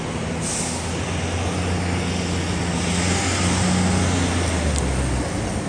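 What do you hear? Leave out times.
A heavy flatbed truck driving past close by.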